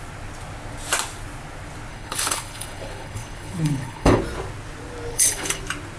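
A metal spoon clicking and tapping against a plastic salt bottle and a stainless steel bowl as salt is spooned out and sprinkled onto raw chicken: five or so separate sharp taps, the loudest a little past the middle.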